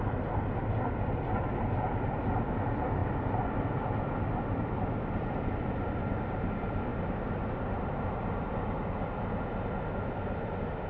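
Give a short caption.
Steam-hauled passenger train headed by the LNER A3 Pacific Flying Scotsman crossing a stone viaduct: a steady rumble of the train on the rails that slowly grows quieter.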